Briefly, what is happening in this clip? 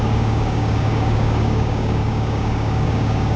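Cessna 172's piston engine and propeller heard from inside the cabin in level flight: a loud, steady low drone that holds unchanged throughout.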